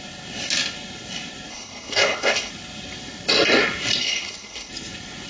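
Small metal hand tools clinking and clattering as they are put down and picked up: a handful of short knocks, the loudest about three and a half seconds in.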